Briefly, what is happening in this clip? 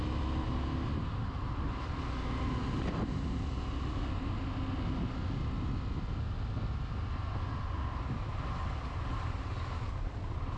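Small, low-displacement motorcycle engine running under way, its pitch climbing and settling back several times as it pulls, over a steady rush of wind and road noise.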